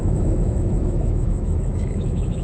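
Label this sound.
water splash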